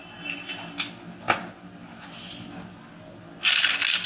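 Parchment paper on a baking tray rustling and crinkling for under a second near the end as a ball of cookie dough is set down on it, after a faint tap about one and a half seconds in.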